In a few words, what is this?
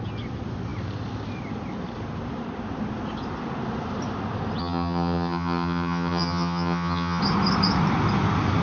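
vehicle engine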